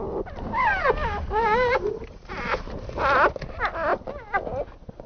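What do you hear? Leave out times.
Newborn goldendoodle–golden retriever cross puppies whining: about half a dozen short, high, wavering cries, one after another.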